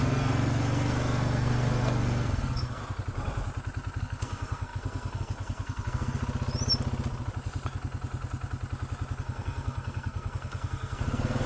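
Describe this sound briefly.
Polaris Sportsman 570 ATV's single-cylinder engine running at low speed while the quad is turned around in a muddy creek bed, the throttle opened and eased off several times so the engine note swells and drops.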